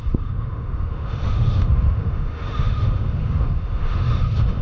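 Steady rumble of wind on the microphone and surf on the beach, with a spinning fishing reel being cranked in and giving a faint steady whine.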